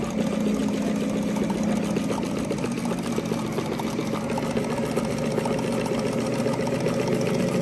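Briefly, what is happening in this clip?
Radio-controlled model vehicle running with a steady, pulsing engine-like sound.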